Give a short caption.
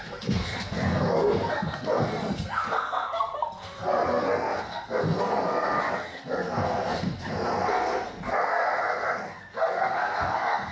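A dog barking over and over in runs of rapid barks with short gaps between them: play-barking during a game of chase.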